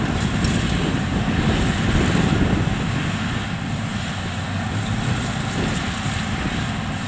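WD102 Pro rice combine harvester running steadily under load as it cuts and threshes standing rice: a continuous engine drone with machinery noise.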